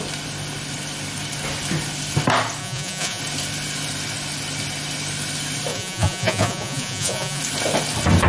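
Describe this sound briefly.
Pots, pans and cupboard doors being handled in a kitchen.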